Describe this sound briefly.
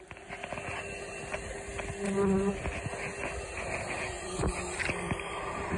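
Bumblebees buzzing steadily around their dug-open underground nest, the colony disturbed by the excavation.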